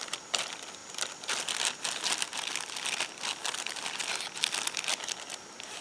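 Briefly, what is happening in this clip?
Clear plastic zip-top bag crinkling and rustling as it is handled and folded by hand.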